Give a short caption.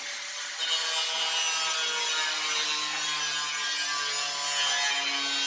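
Electric power tool running under load with a steady, loud whirring hiss.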